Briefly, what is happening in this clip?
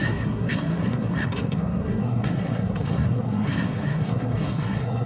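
A steady low engine hum, like a motor idling.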